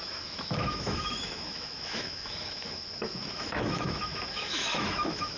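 A Kawasaki Bayou 250 four-wheeler being heaved by hand into a pickup's bed: heavy thumps and clunks, one about half a second in and the loudest about three and a half seconds in. A steady high insect drone sits behind.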